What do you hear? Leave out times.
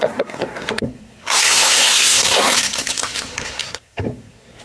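Car tyre rolling over and crushing plastic bowls and other objects on asphalt. It starts with a run of sharp cracks.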